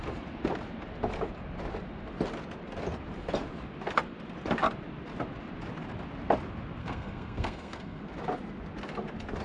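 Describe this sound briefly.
Footsteps on a bamboo walkway.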